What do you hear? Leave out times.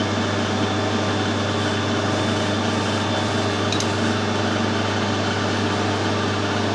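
Metal lathe counterboring a small part with a twist drill.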